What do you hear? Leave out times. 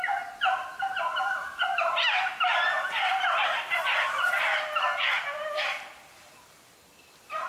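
A pack of rabbit hounds baying on a rabbit's trail.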